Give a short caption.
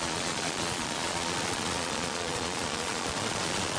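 A mountain river in flash flood rushing past, a steady dense rush of turbulent muddy floodwater.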